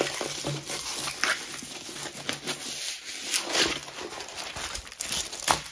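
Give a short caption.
Plastic-film-covered diamond painting canvas crinkling and rustling as it is rolled back on itself against a wooden tabletop to flatten it.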